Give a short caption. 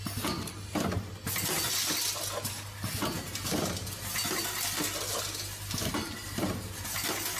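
Automatic screw counting and packing machine running: screws rattle and clink continuously along its vibrating feed chute and drop past the counting sensor, over a steady low hum.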